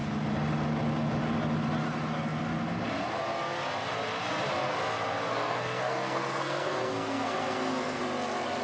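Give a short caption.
Stock Eliminator drag race car engines running hard at full throttle. The pitch climbs, drops suddenly and climbs again several times, as cars accelerate and shift through the gears.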